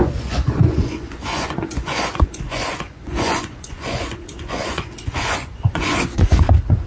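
Soft rasping strokes of a brush through a cat's fur, repeating about twice a second.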